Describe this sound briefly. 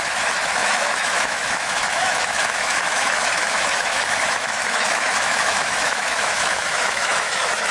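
Large stadium crowd applauding, dense steady clapping from a packed stand of football fans.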